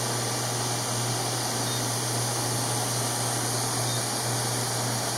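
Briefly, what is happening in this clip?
Surgical smoke evacuator running steadily with a low hum and a strong suction hiss while the CO2 laser ablates the skin growth.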